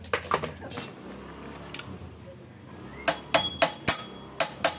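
Sharp metallic clinks and knocks of hand tools against the scooter's metal engine parts and bolts during disassembly. A few come near the start, then a quick run of about six in the last two seconds, one leaving a brief ring.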